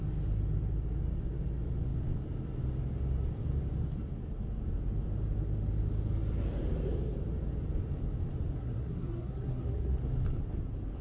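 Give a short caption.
A car driving, heard from inside the cabin: a steady low rumble of engine and tyres on the road.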